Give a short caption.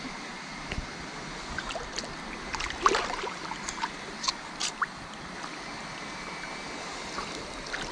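River water flowing steadily.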